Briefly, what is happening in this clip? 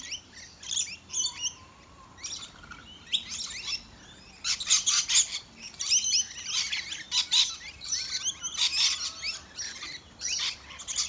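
A flock of rainbow lorikeets chattering and calling while they feed. The calls are high-pitched and come in dense, irregular bursts, with a few short lulls.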